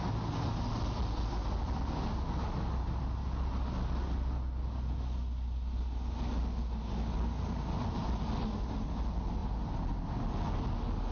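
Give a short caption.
A loud, steady, deep engine rumble with no break.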